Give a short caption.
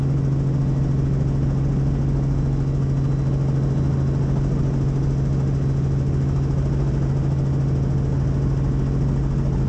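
Helicopter running steadily: a loud, unchanging drone of rotor and engine, dominated by a strong low hum with a rumble beneath.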